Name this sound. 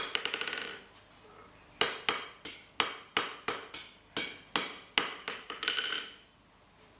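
hammer on anvil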